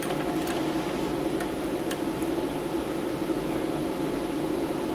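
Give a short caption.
Aluminum foil crinkling and a metal clamp clicking as they are handled, a few short crisp sounds spread out, over a steady machine hum.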